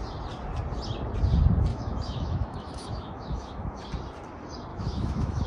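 Small birds chirping repeatedly, with a low rumble swelling briefly about one and a half seconds in.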